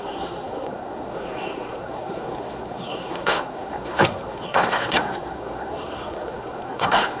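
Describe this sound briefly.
Metal spoon clinking and scraping against a small metal cooking pot as chili is ladled out onto burgers.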